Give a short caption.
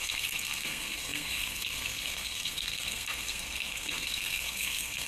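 Sliced onions frying in hot oil with whole spices: a steady sizzle, loudest as they go in and gradually easing off, with scattered crackles and a few sharper clicks.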